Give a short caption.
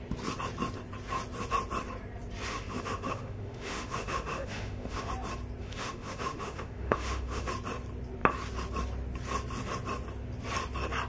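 A hand stone grinding salt with green chilli, red chilli and cumin on a flat grinding slab (sil-batta): rhythmic back-and-forth rubbing strokes of stone on stone through the gritty spice mix, with a couple of sharp knocks.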